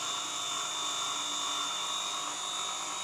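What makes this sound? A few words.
electric motor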